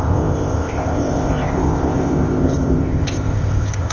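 Steady low rumble of a running vehicle engine, with a few faint clicks about three seconds in.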